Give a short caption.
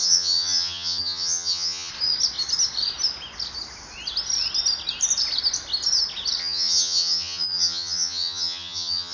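Several woodland songbirds singing together in a dawn chorus: a continuous stream of high, quick chirps and warbles.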